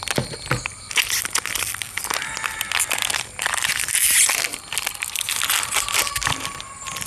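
Crinkling and tearing of plastic Oreo biscuit wrappers, with rustling noise twice, the louder about three and a half seconds in. Sharp clicks and taps of biscuits and a spoon against a steel mixer jar run throughout.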